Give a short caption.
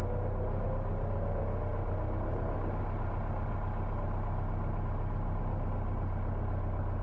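Nissan D21 pickup's engine idling with a steady low hum.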